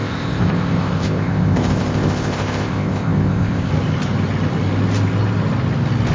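Heavy truck engine running steadily, overlaid with four single gunshots and two short stretches of rapid gunfire.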